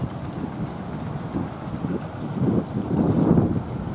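Wind rumbling on the camera microphone, with irregular low thumps that grow louder toward the end.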